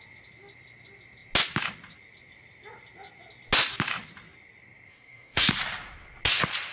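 Four rifle shots, each a sharp crack followed a fraction of a second later by a fainter second report. The last two come about a second apart.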